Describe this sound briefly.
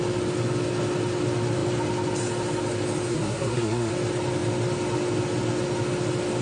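Wood lathe running at a steady speed, its motor giving an even, unchanging hum with a few steady tones, while a pen blank spins between centres with an abrasive pad held against it during finishing.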